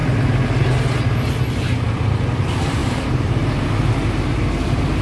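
Street traffic noise: motor vehicle engines running close by, a steady low hum under a constant wash of road noise.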